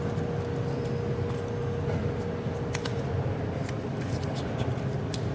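Enamelled copper coil wire being pushed by hand into the paper-lined slots of a gate-motor stator: scattered light scratches and clicks of wire against insulation paper and steel, over a steady low background hum.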